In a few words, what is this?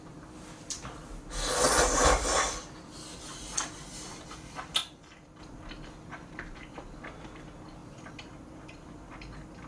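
eating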